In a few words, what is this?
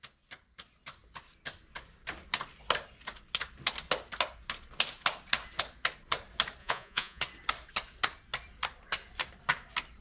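dough slapping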